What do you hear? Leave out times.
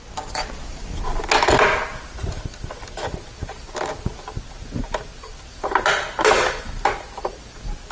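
Plastic cover plate of a Singer M1000 sewing machine being pried at by fingers: scattered small plastic clicks and ticks.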